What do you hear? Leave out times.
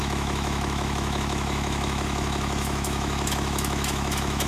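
Big diesel-pusher motorhome engine (a Navigator coach) idling steadily with a constant low hum.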